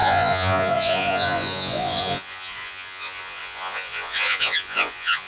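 A bird calling outdoors with a run of short, falling whistled notes, repeated about twice a second. Then, from about four seconds in, a quick irregular series of sharp taps: a hammer driving wire nails into a wooden board.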